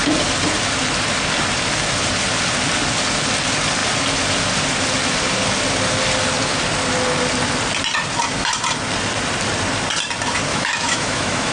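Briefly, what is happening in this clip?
Ground pork, onion and sliced eggplant sizzling steadily in a frying pan.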